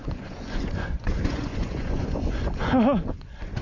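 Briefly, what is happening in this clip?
Riding noise of a mountain bike on a dirt trail: wind buffeting the microphone over the rumble and rattle of the bike on the ground.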